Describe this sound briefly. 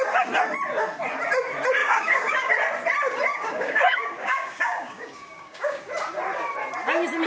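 A group of puppies yipping and whining nonstop, many high calls overlapping.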